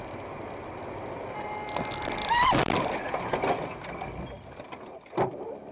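Car collision heard from a dashcam: steady road noise, a held tone and a brief rising squeal, then a loud crash about two and a half seconds in, followed by rattling and knocking debris. Another sharp knock comes near the end.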